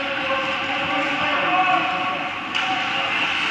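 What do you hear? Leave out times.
Live ice hockey game sound in an echoing indoor rink: distant voices and shouts over the general rink noise.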